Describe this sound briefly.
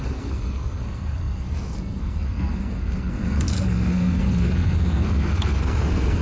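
Papads crackling and snapping as they are broken while eating by hand from a steel plate.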